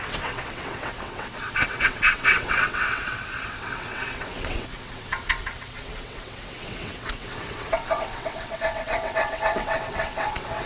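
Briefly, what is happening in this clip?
Green plastic gasket scraper rasping old gasket residue and oil off an engine block's oil-pan rail in quick short strokes. The scraping comes in two spells.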